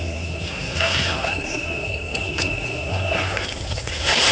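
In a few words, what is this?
elephant splashing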